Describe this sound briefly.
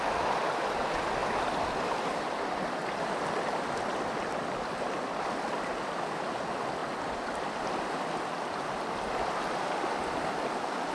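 Mountain stream water rushing steadily, with gusts of wind rumbling on the microphone now and then.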